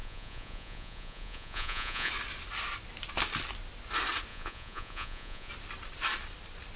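Hands handling a skinned sawtail surgeonfish on a styrofoam board, making a series of short scratchy rubbing noises from about one and a half seconds in, over a faint low hum.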